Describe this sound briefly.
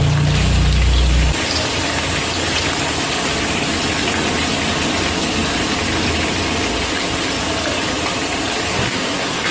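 Chicken pieces frying in an aluminium kadai with ginger-garlic paste, a steady sizzle.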